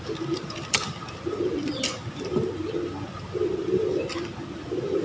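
A dove cooing faintly in repeated low phrases, with a few sharp clicks and a quick run of clicks near the end.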